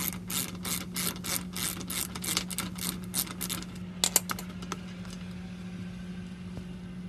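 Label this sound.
ratchet wrench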